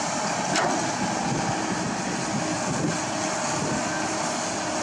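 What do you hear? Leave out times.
Komatsu hydraulic crawler excavator's diesel engine running steadily as it digs.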